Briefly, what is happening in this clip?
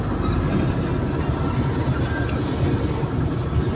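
Heavy diesel machinery running.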